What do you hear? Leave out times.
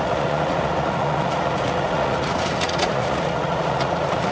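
Kenworth semi truck's diesel engine running steadily at cruising speed, heard from inside the cab on a gravel road: a constant drone with a steady hum, broken by occasional light clicks and rattles.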